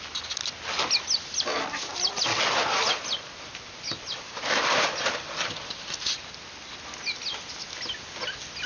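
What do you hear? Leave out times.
Chickens clucking off and on, with many short high chirps scattered through and a few fuller calls.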